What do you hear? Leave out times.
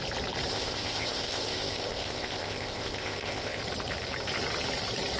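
Chicken leg pieces deep-frying in hot oil, a steady sizzle with fine crackles.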